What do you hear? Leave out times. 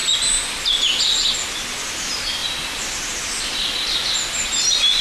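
Many small birds chirping and twittering: a busy scatter of short, high calls and trills over a faint steady hiss.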